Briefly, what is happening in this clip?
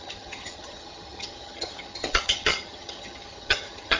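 Spoons and forks clinking and scraping against plates and bowls as people eat, in many short irregular clicks. A faint steady hum runs underneath.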